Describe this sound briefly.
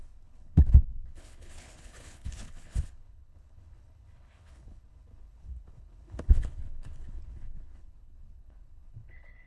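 Gear being loaded into an SUV's cargo area: a few heavy thumps as a hard cooler and bags are set down, with a rustle between them.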